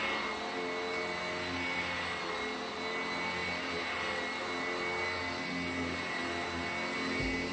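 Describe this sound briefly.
Sanitaire 886E commercial upright bag vacuum running over carpet, its motor giving a steady whine whose pitch wavers slightly as it is pushed back and forth.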